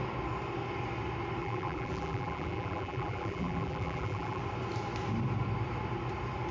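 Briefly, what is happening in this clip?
Steady room hum with several even tones running throughout, with a few faint clicks and scratches as fingernails pick clear adhesive tape off a tabletop to free a popsicle stick.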